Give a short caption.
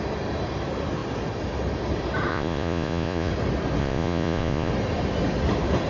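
Cars of a manifest freight train rolling past, a steady noise of wheels on rail.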